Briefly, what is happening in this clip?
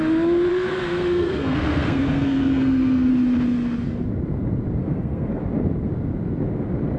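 Motorcycle engine revving.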